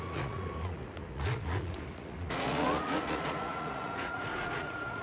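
Monster truck supercharged V8 engines revving and rumbling in the arena, the pitch rising and falling in the first two seconds. About two and a half seconds in a thin high tone rises and then holds steady for nearly four seconds before dropping away near the end.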